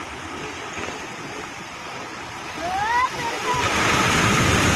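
Sea surf breaking against a boulder seawall, washing and hissing over the rocks. It swells louder about four seconds in as a wave surges up onto the stones.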